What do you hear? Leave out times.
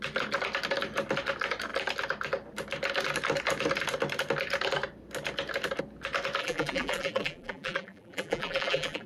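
Qwerkywriter typewriter-style mechanical keyboard being typed on: quick runs of clicking keystrokes broken by short pauses.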